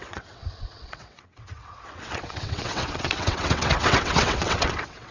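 Packaging rustling and crinkling as a new grill grate is unwrapped. The rustling builds over a few seconds, and a sharp knock comes near the end.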